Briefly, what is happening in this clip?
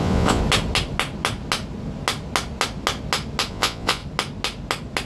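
Small hammer tapping a 1/8-inch steel pin punch to drive out a pistol's hammer pin.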